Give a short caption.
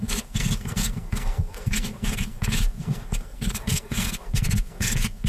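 White charcoal pencil scraping across toned paper in many quick, short strokes, hatching in highlight lines.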